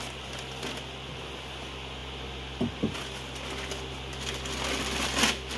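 Tissue wrapping paper rustling and crinkling as hands dig through a cardboard box, louder in the last second or two, over a steady low electrical hum. Two short low sounds come about three seconds in.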